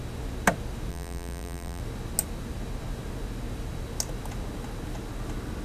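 Three sharp clicks at a computer, from keystrokes and mouse buttons, each about a second and three-quarters apart, over a steady low background hum.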